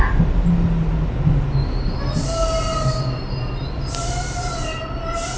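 New York City subway train rumbling as it slows into a station, with a wavering squeal from the wheels and brakes starting about two seconds in. Three short bursts of hiss come in the second half.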